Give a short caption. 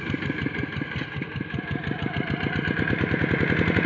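Quick two-wheel hand tractor's single-cylinder diesel engine running under load while ploughing a deep, wet paddy field, a rapid steady exhaust beat.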